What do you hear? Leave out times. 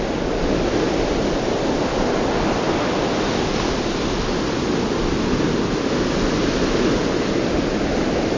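Rough sea surf.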